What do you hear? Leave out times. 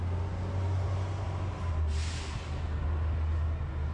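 Gasoline pump dispensing fuel amid a steady low rumble of idling and passing vehicles.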